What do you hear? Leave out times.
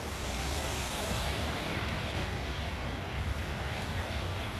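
Sea waves washing against a rocky shore in slow rising and falling surges, with wind rumbling on the microphone.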